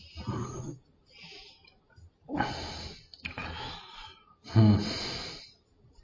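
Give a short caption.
A man breathing in and out close to the microphone: about eight noisy breaths.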